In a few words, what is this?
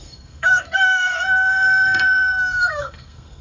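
rooster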